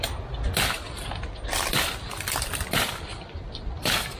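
A series of sharp woody snaps and cracks, about five in a few seconds, the loudest near the end: twigs and branches breaking in a mangrove thicket.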